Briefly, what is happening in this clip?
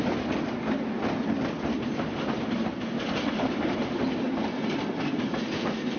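A Belgian SNCB electric multiple unit passing close by, with a steady low running drone and its wheels clicking over the rail joints in a continuous clickety-clack.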